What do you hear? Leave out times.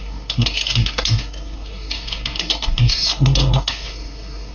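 Typing on a computer keyboard.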